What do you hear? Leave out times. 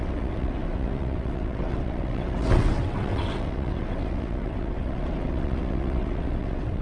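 Front-engine Yangtze River Jingcheng city bus heard from inside, its engine running under a steady drone. Four short bursts of rattling and creaking from the bus body and fittings break through.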